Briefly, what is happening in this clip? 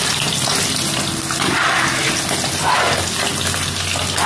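Tilapia frying crisp in hot oil in a pan: a steady sizzle, with a few short scrapes and knocks as the fish are turned with chopsticks.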